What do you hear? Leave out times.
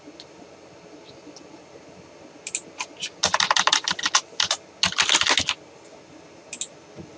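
Typing on a computer keyboard: a few scattered single key clicks.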